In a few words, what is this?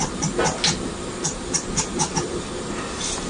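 pen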